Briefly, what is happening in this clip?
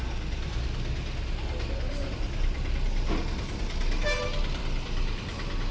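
Low steady rumble of bus engines, with two vehicle horn toots.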